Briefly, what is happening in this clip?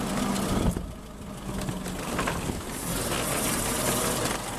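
1924 Bullnose Morris Cowley's four-cylinder side-valve engine running as the open car is driven slowly, its pitch rising and falling a few times.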